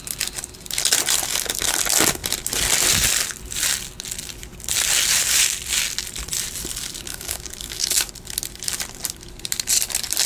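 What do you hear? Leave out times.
Plastic trading-card pack wrappers crinkling and tearing as packs are handled and ripped open, the crackle coming and going with a few sharp snaps.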